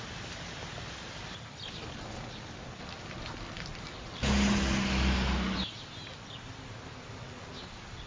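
Steady rain noise. About four and a half seconds in, a louder low rumble with a steady hum cuts in for about a second and a half, then stops abruptly.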